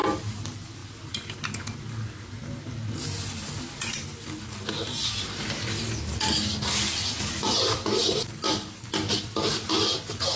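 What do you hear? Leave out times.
A metal spoon stirring and scraping a sauce of minced garlic and onion sizzling in a wok.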